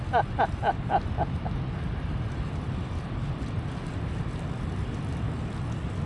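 Wind buffeting the microphone, a steady low rumble. In the first second and a half, a quick run of about six short pitched notes, about four a second, growing fainter.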